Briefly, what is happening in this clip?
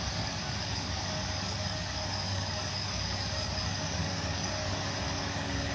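John Deere 9600 combine harvesting corn: its diesel engine and threshing machinery make a steady, unbroken drone.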